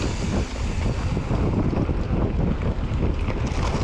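Wind buffeting the microphone: a loud, steady, gusty rumble with no pitched tones.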